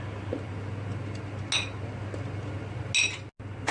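Two sharp, ringing clinks of a glass plate against a plastic blender jar as strawberries are tipped in, about a second and a half apart, over a steady low hum.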